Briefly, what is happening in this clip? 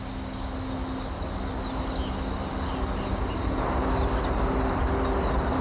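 Outdoor street ambience fading in: a steady rushing noise with small birds chirping again and again, and a faint low hum underneath.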